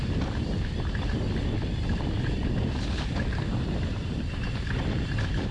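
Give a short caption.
Wind rumbling on an action camera's microphone over the noise of a Santa Cruz Nomad full-suspension mountain bike riding fast down a dirt forest trail: tyres on dirt with constant small rattles and knocks from the bike.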